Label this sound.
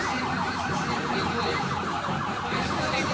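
ambulance siren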